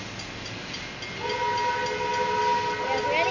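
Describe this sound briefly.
Steam whistle of Iowa Interstate 6988, a Chinese QJ-class 2-10-2 steam locomotive, blowing a chord of several notes as it approaches: long blasts.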